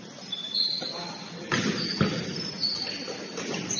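Sneakers squeaking on a gym court during a basketball game: several short high squeaks, with two thumps of the ball about halfway through.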